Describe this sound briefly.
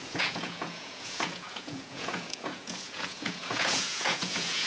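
Hands kneading a large mass of soft yeast dough.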